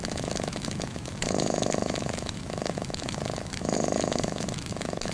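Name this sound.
cat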